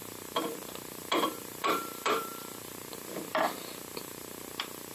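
About five sharp hammer taps on a shaft held in a lathe chuck, at uneven spacing, some leaving a short metallic ring: light blows to straighten a bent shaft.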